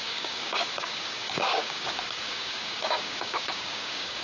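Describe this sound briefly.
Crinkling and tearing of a plastic instant-ramen packet.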